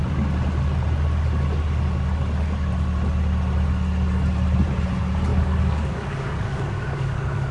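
Small motorboat's engine running steadily under way, with water rushing along the hull; the engine note drops and changes about five and a half seconds in.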